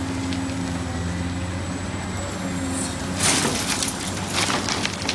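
Large Caterpillar hydraulic excavator's diesel engine running steadily. About three seconds in, a loud crash of soil dropping from the bucket into a dump truck's bed, then scattered knocks as the load settles.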